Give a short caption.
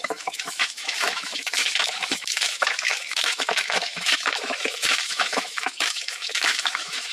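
Dyed, reformed gym chalk blocks being crushed and crumbled by hand: a dense, irregular run of dry crunches and crackles as the blocks break and the crumbled powder is squeezed.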